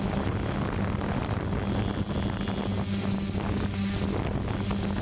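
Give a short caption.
Quadcopter drone's electric motors and propellers humming steadily close to its onboard microphone, with a thin high whine over the hum and wind noise on the mic.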